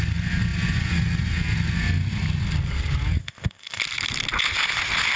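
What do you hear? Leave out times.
Polaris 700 RMK snowmobile's two-stroke engine running hard under load.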